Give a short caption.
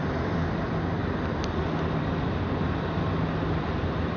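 Diesel locomotives of a Norfolk Southern intermodal freight train running as the train slows on approach: a steady engine rumble with a low hum that comes and goes.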